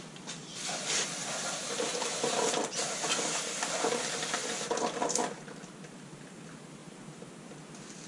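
Aerosol brake cleaner being sprayed into an opened Sanden 709 A/C compressor housing to flush out refrigerant oil and tapping shavings. The hissing spray comes in several uneven surges from about half a second in and cuts off about five and a half seconds in.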